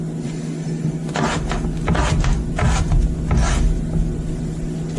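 Long kitchen knife slicing through a raw potato on a wooden cutting board: several short strokes, each a scrape of the blade through the potato and a knock on the board, bunched in the middle of the stretch.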